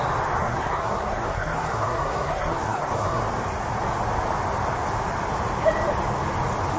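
Insects trilling in one steady, continuous high-pitched tone over a faint even background hiss, with a single faint click about five and a half seconds in.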